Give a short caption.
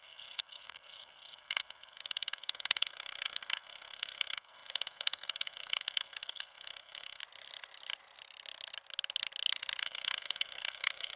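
Hand filing of a copper piece held in a clamp.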